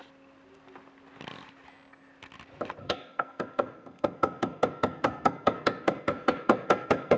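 Fast, steady taps driving nails to fasten a cable to a wooden floorboard, starting about two seconds in at about four to five blows a second and growing louder.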